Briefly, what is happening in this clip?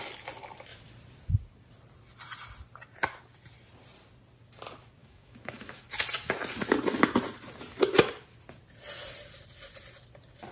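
Sequins, glitter and confetti sprinkles shaken out of small plastic tubes onto slime in a glass dish: a series of short, irregular rattling bursts with brief pauses between.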